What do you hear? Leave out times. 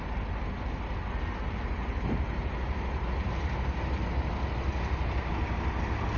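South Australian Railways 830 class diesel-electric locomotive 844 running as it pulls slowly past. Its engine hum is steady.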